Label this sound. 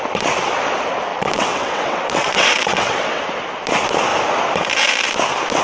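firework cake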